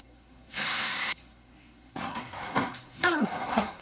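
Two short bursts of aerosol spray hissing in the first second and a half, then a woman's wordless straining, groaning vocal sounds, one sliding down in pitch, as she pulls her hair up.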